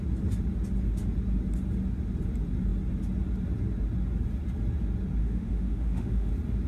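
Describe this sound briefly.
Cabin noise of a Boeing 737-800 taxiing: a steady, loud low rumble from the CFM56-7B engines at taxi power and the gear rolling on the taxiway, with an engine hum that dips in pitch now and then and a few light clicks.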